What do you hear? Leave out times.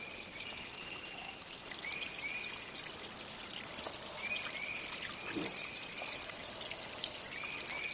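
Shallow rocky creek trickling, a steady fine crackling hiss of running water. Runs of short high chirps, likely a bird calling, come in several times.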